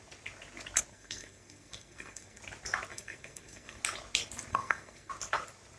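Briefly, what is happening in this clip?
Chicken nuggets deep-frying in hot oil in a frying pan, crackling irregularly, while metal tongs turn them over with occasional clicks against the pan.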